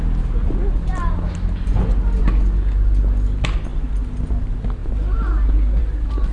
walk over the place at the set up of the annual fall kermess in the center of the city
soundmap nrw - social ambiences and topographic field recordings